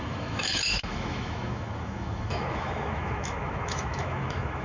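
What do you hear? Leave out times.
Metal socket on a breaker bar clinking against wheel lug nuts as they are fitted and tightened.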